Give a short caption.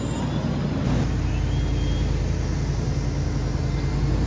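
Heavy diesel engine running steadily at a constant note amid street traffic.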